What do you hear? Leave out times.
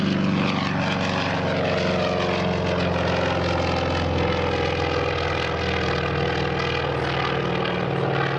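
General Motors FM-2 Wildcat's nine-cylinder Wright Cyclone radial engine and propeller running loud at high power through the takeoff.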